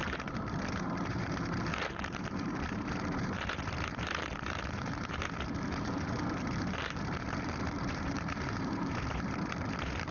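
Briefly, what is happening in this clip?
Wind buffeting the action camera's microphone and tyres rumbling over a dirt road during a fast mountain-bike descent at about 40 to 50 km/h, with frequent knocks and rattles over bumps.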